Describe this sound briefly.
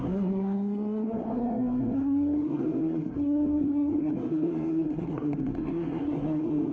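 Suzuki Bandit 600's inline-four engine on a track lap, heard close from the bike.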